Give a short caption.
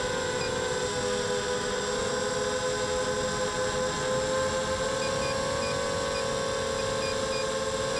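ZMR quadcopter's brushless motors and propellers whining, picked up by the onboard camera, a steady pitched whine that wavers slightly with throttle.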